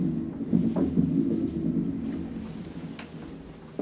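ASEA Graham traction elevator giving a low rumble that fades away over a few seconds, with a sharp click about a second in and lighter clicks later, as the car comes to rest and its doors open.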